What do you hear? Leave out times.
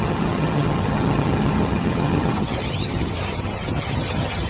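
Ship's auxiliary diesel engine being turned over by its freshly overhauled starting air motor: a loud, steady rush of air and mechanical rumble.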